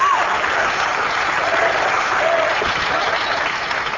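Congregation applauding steadily, with a few faint voices calling out.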